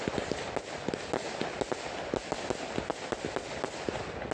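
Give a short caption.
Ground-fired fireworks from multi-shot cakes, with no mortar shells: a dense, continuous rattle of rapid pops and cracks as many small stars burst at once.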